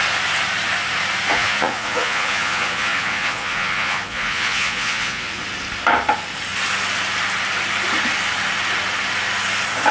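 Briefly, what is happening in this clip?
Onions and ground beef sizzling as they fry in a nonstick frying pan, stirred with a wooden spatula that knocks against the pan now and then.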